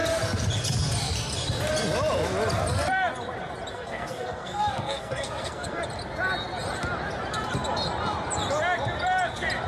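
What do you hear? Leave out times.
Basketball game sound in a large gym: a ball dribbled on a hardwood court among players' and spectators' voices, with sharp strikes throughout. The sound changes abruptly several times as the footage cuts between games.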